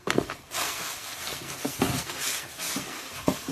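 Rustling of packaging with light clicks and knocks from the plastic mini fridge and its box being handled while the power cord is searched for.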